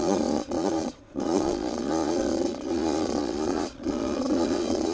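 Dirt bike engine revving, its pitch rising and falling as the rider works the throttle, with a short drop as the throttle is closed about a second in and again near the end.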